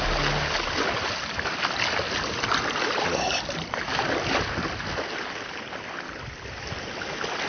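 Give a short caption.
Shallow surf washing up and back over the sand, with wind buffeting the microphone.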